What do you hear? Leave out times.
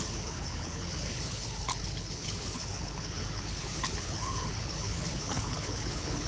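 Outdoor ambience under a tree.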